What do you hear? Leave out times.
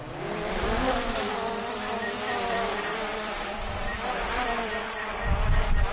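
DJI Mavic Air 2 drone's propellers whining as it climbs, the pitch wavering up and down as the motors fight a gusty wind.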